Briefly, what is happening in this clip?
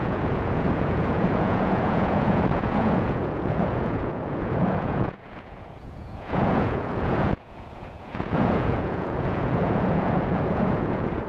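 Rushing airflow and buffeting on the onboard camera microphone of a Multiplex Solius RC plane in flight.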